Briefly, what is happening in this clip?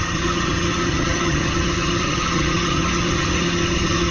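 Vehicle engine running steadily, its pitch shifting a little now and then.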